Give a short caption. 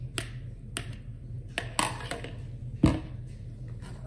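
A spoon scraping and knocking grated cucumber out of a plastic mixing bowl onto a kitchen towel.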